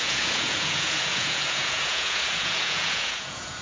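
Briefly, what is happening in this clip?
Model train of double-deck coaches rolling over sectional track.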